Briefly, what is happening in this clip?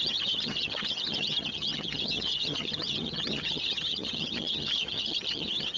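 A large flock of baby chicks peeping together in a dense, unbroken chorus.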